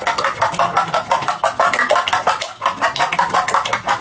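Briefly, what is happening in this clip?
Metal spoon beating raw eggs in a small stainless steel bowl.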